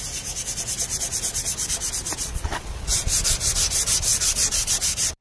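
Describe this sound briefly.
Rusty metal lawn mower deck being sanded by hand with a 320-grit sanding disc: a quick, even scratching rhythm of back-and-forth strokes.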